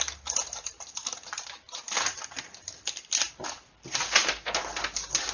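Clear plastic packaging crinkling and rustling as small packaged items are handled, with many irregular light clicks and taps.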